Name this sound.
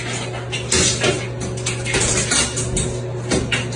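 shower curtain rod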